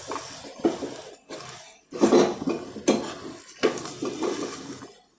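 A metal spoon stirring a sticky mix of dates, cashews, raisins and cherries in a frying pan, scraping and clinking against the pan in irregular strokes, the loudest about two and a half seconds in.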